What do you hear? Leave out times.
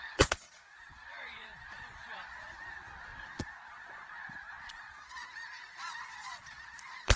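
A large flock of snow geese calling overhead in a dense, unbroken chorus of honks.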